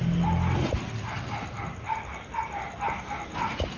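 Goats bleating in a pen: a loud low call in the first second, then shorter, higher calls that repeat.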